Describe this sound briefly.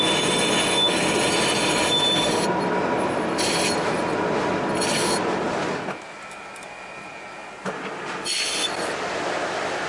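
Lathe running while a spinning roller draws a 2 mm steel disc over a mandrel.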